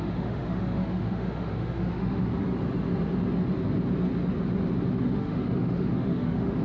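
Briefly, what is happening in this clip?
Steady low rumble of tyres and engine heard from inside a moving car's cabin, unchanging throughout.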